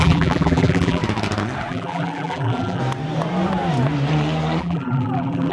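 Rally car engine at high revs, loudest as it passes very close by just after the start, then its note falls and climbs again several times as the driver lifts and shifts.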